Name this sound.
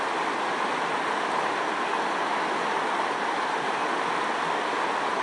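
river rapids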